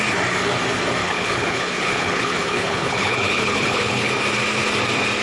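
Electric countertop blender running steadily with a steady hum and high whine as it blends a liquid flan batter. It is switched off near the end, and the motor winds down with its pitch falling.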